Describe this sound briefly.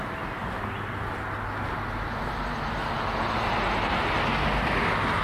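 Two cars passing on a residential street, each a swell of engine and tyre noise that rises and fades.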